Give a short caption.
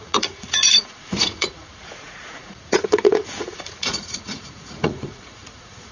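Hand tools and steel parts on a rusted car's front suspension: ratchet and wrench clicks and metal parts clinking and knocking as the brake caliper and strut come off.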